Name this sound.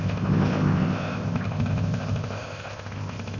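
dirt bike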